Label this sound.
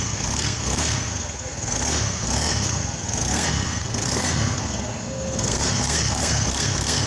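scooter engine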